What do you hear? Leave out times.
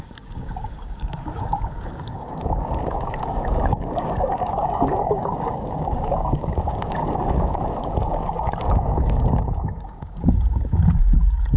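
Muffled rushing and sloshing of water around a camera in a waterproof housing held just under the surface.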